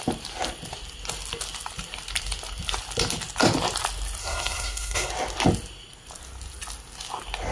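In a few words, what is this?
dough mixing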